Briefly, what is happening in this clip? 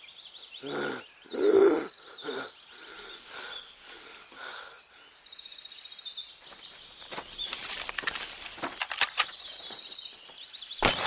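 Birds chirping over a quiet field.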